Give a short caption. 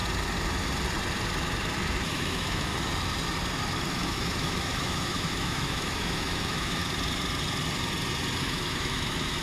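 Helicopter turbine engines and rotor running steadily at a hover, a loud, continuous drone with a deep low rumble, heard from inside the aircraft.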